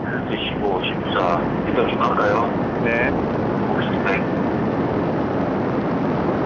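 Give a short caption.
A steady, loud rushing noise throughout, with indistinct talk from the test crew coming and going.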